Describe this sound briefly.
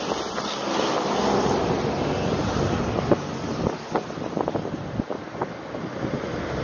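Continuous road and wind noise of a moving vehicle, swelling and fading, with several gusty surges of wind.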